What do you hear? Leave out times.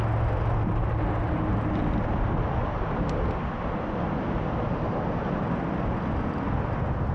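Riding noise on a bicycle along a paved trail: wind on the microphone and tyres rolling, a steady low rush.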